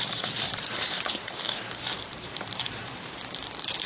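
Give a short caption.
Hobby knife cutting thin vacuum-formed plastic in a series of small cuts: faint, irregular scratchy snips, with crinkling of the plastic as it is handled.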